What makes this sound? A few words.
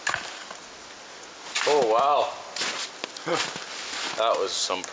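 tent fabric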